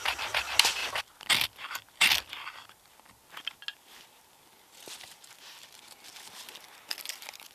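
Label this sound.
bark and twigs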